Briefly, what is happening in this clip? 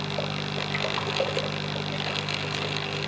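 Steady hum of aquarium equipment (pump), with several steady low tones and faint crackling of water and air bubbles.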